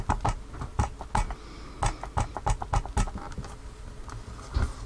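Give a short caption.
Ink pad tapped over and over onto a clear acrylic stamp in a stamping platform's lid.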